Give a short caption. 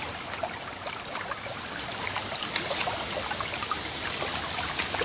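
Shallow tidal river water trickling and lapping at the edge of a pebbly bank: a steady wash with scattered small splashy clicks.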